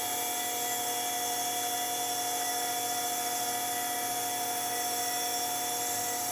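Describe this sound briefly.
Small lathe running steadily with a whine of several steady tones while a ring on a mandrel is wet-polished with Zona polishing paper.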